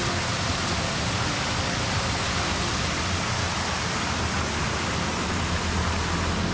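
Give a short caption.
Man-made rock waterfall pouring into a pool: a steady rush of falling water splashing onto the surface, heard close up.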